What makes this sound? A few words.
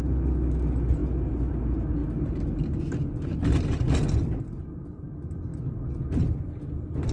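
car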